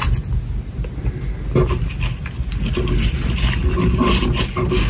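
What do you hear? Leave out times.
Light handling noise: a linen drawstring bag being loosened and pulled open among shredded paper filler, with scattered small clicks and soft rustles.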